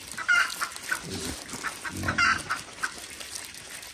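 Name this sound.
chicken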